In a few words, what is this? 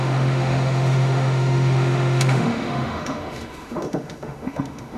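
wood lathe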